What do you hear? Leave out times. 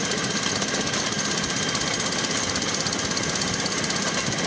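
Engine of a motorised rail track car running steadily as the car travels along the track, heard from on board.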